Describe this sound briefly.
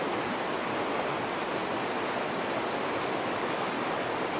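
Spring-fed river rushing fast over a shallow stony bed in white-water riffles: a steady, even rush of water with no breaks.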